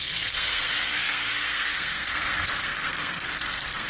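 Dosa batter sizzling in a steady hiss as it is ladled onto a hot, oiled dosa pan.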